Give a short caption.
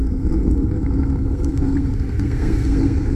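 Continuous low wind-and-road rumble from riding along a highway shoulder, with a steady hum that drifts slowly up in pitch.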